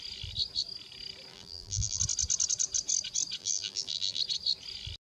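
Reed warbler singing a fast, scratchy chatter of short repeated notes. It eases off briefly about one and a half seconds in, resumes, and cuts off suddenly near the end.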